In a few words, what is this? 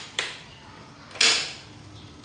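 knocks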